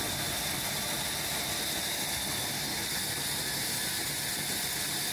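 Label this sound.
band saw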